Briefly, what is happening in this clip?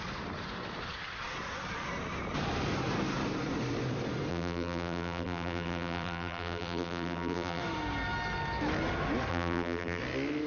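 Freestyle motocross bike engine revving hard, the pitch rising and falling over and over as the throttle is worked through the ramps and jumps.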